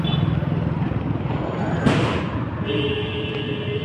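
Street traffic noise with a steady low engine hum. About two seconds in, a sudden loud burst of noise sounds and fades within a fraction of a second.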